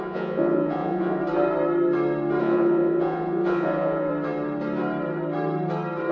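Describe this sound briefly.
Full peal of cast-steel church bells starting up.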